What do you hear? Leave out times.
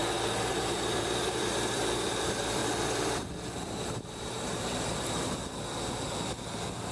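Beretta T44 well-drilling rig running steadily under load, its engine and hydraulics turning the drill string down the bore hole.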